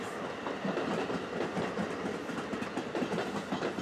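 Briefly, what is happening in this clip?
NJ Transit push-pull train, a Multilevel cab car leading and an ALP-46A electric locomotive pushing at the rear, approaching and passing at speed.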